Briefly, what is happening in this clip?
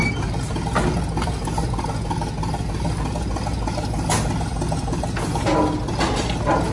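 A crane engine running steadily.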